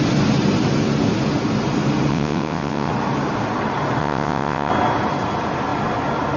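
Steady rushing noise of the Boeing 777X's GE9X turbofan engines at taxi power, with a faint high whine coming in about two-thirds of the way through.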